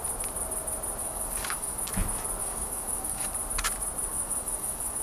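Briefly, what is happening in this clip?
Crickets chirping in a steady, fast, high-pitched trill, with a few small clicks and taps now and then.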